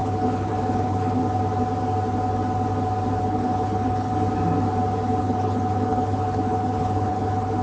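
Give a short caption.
Refrigerated drinks vending machine humming steadily.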